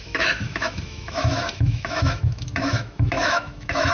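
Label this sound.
spatula scraping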